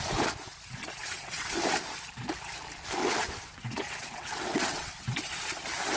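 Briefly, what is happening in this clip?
Water being bailed out of a shallow muddy pool with a plastic bucket.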